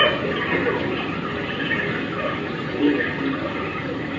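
Steady rushing background noise like running water, with faint scattered voices.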